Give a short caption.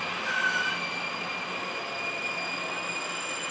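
Shiki-shima luxury train rolling slowly into the platform.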